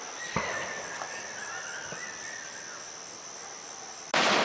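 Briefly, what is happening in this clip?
Firework shells bursting overhead.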